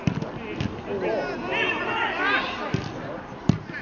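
Footballers shouting to one another on the pitch, with a few dull thuds of a football being kicked. The loudest thud comes just before the end.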